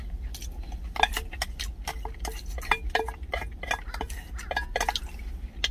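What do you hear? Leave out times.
A spoon scraping and clinking against the inside of a stainless steel food container in irregular short clicks, over a steady low hum.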